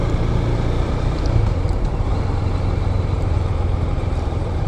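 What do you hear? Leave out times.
2018 Husqvarna 401 Svartpilen's single-cylinder engine running steadily while the bike rides along at low speed.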